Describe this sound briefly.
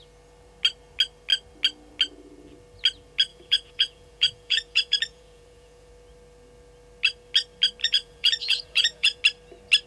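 Blacksmith lapwings giving their metallic 'tink-tink' alarm calls.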